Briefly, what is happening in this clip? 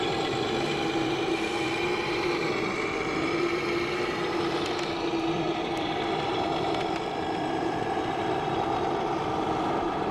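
Remote-control model truck running, a steady mechanical drone made of several held tones that keep the same pitch.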